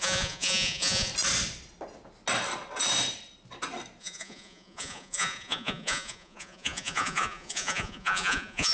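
Hammer blows on an aluminium test piece clamped in a vise, bending it over at a brazed joint in a bend test. Sharp, even blows about three a second at first, then slower, less regular and lighter taps.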